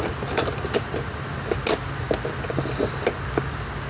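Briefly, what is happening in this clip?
Scattered light clicks and taps at irregular intervals.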